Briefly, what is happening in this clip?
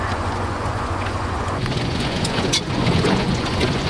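Thunderstorm gust front arriving.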